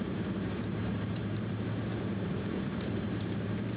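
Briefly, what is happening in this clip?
Cabin noise inside a Boeing 767-300 airliner taxiing, its twin turbofan engines at taxi power.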